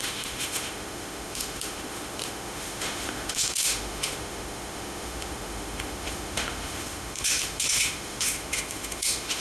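Knife blade slicing and scraping old copper foil off the edge of a stained-glass piece: scattered short, sharp scrapes and clicks, with one loud scrape about three and a half seconds in and a run of them in the last few seconds.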